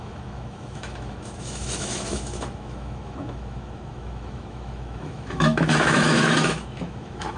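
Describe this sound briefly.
Handling noise from plastic fishbowl kit parts and airline tubing: about half a dozen short bursts of rustling and scraping.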